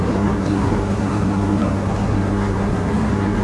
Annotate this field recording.
electric current station hum close to the little creek Tiefenbach, which gave this village its name.